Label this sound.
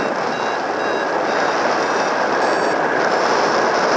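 wind noise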